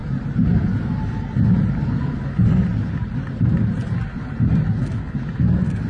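Marching-band bass drum beating a steady slow-march time, deep thumps about once a second, over a low outdoor rumble.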